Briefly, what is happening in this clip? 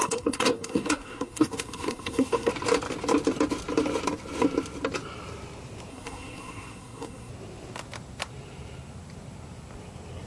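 Hands taking apart an outdoor security light fixture: scattered clicks, scrapes and rattles of its plastic and metal parts.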